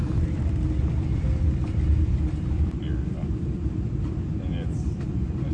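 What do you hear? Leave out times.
Airliner cabin noise on the ground: the steady low rumble and hum of an Airbus A330's engines and air systems heard from inside the cabin.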